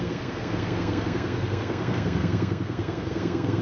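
Motorcycle engine running steadily with a fast, even pulsing hum.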